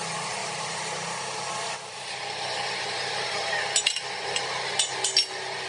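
Gas torch hissing steadily as its flame heats a weld seam on a steel tractor front axle beam. About three and a half seconds in, a wire brush scrapes the hot seam in a few quick strokes.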